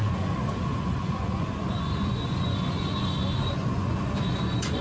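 Jalebis frying in a wide kadai of hot oil: a steady rumbling sizzle, with one short clink near the end.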